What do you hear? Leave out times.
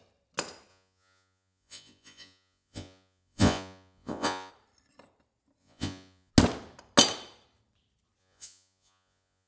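Hammer blows on a brass scrap fitting to knock a sleeve off it: sharp metal-on-metal strikes, some ringing briefly, coming in irregular groups with pauses between.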